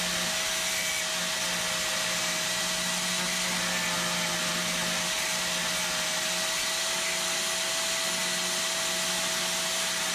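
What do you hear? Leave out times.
Small Black+Decker cut-off tool running steadily with a constant high motor whine as its thin wheel grinds down protruding aluminum edges.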